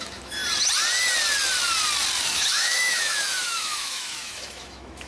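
Electric drive motor and gears of a Traxxas LaTrax 1/18 RC truck, run up twice on the bench with the wheels off the ground: each time the whine rises quickly, then falls slowly as the wheels coast down. This is a first power test on a homemade two-cell 18650 Li-ion pack.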